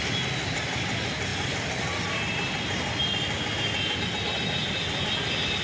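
Steady din of a busy street, with bus engines and traffic running and people talking in the crowd.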